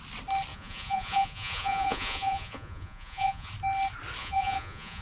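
Metal detector sounding on a buried target: about ten short beeps at one mid pitch, irregularly spaced and some held longer, as the coil sweeps back and forth over it. The target reads as non-ferrous, with an ID number in the high 70s.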